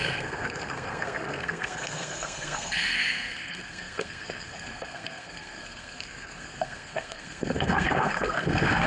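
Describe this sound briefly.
Scuba diver breathing through a regulator underwater, heard through a camera housing.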